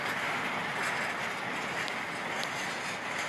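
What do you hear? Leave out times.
Freight train of hopper cars rolling past: a steady rumble of steel wheels on rail with occasional sharp clicks.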